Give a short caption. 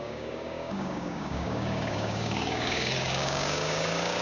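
Mercedes-AMG C63S W205's twin-turbo 4.0-litre V8, running an Akrapovic titanium catback with IPE decat downpipes (no catalytic converters), accelerating hard past and away. The exhaust note climbs in pitch and drops back at each upshift, several times over, loud throughout, with a few abrupt cuts between passes.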